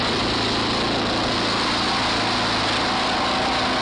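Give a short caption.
ATV engine running steadily at speed, loud and close. The wheels plough through shallow floodwater, and the spray hisses under the engine.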